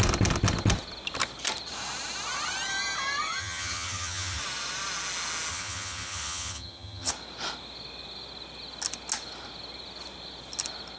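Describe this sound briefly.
A few sharp knocks on a wooden door.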